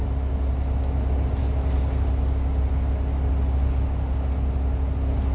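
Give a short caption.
Franchised bus running at a steady speed, heard from inside the cabin: a constant low engine and road rumble with a steady hum, and light rattles now and then.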